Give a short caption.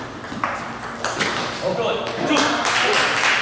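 A table tennis rally: the ball clicks sharply off the bats and the table again and again in quick succession.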